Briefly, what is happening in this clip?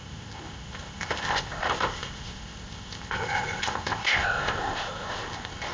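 Light clicks, taps and rustling of plastic model parts and wires being handled, as a plastic disc carrying a bundle of lighting-kit wiring is lifted out of a model spacecraft hull and set down on a cutting mat.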